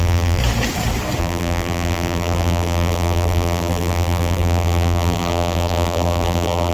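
Vermeer tracked mini-skidsteer's engine running steadily close by. Its low hum drops away briefly about a second in, then picks up again.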